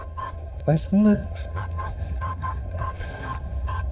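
Nokta Makro Simplex+ metal detector giving about a dozen short beeps of the same pitch as the coil sweeps back and forth over a buried metal target, with a brief voice exclamation about a second in.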